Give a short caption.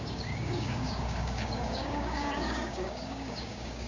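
Domestic waterfowl calling.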